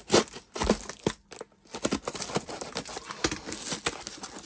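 A taped cardboard box being sliced with a ceramic-blade safety knife and pulled open by hand: a run of scraping, crackling and tearing, with a few louder knocks in the first second and a short pause after.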